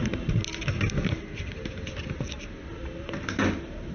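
A handful of sharp hard-plastic clicks and taps: several close together in the first second and a half, then two more near the end.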